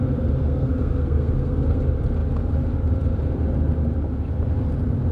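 Car driving slowly, with a steady low rumble of engine and road noise heard from inside the cabin.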